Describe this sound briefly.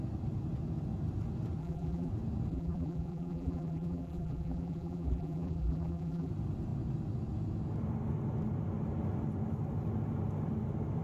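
Steady low cabin noise of a Boeing 747-8 airliner in cruise, the engines and airflow heard from inside the cabin.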